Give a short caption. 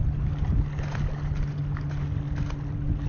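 A boat engine hums steadily at low revs, with wind rumbling on the microphone.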